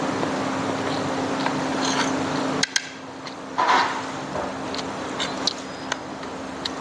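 Metal spoon and fork clinking and scraping against a plate, with several sharp clinks in the second half. A steady hum runs underneath and cuts off abruptly about two and a half seconds in.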